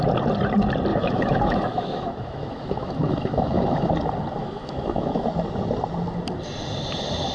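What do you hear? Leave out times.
Scuba diver breathing through a regulator underwater: a steady muffled gurgle of water and exhaled bubbles.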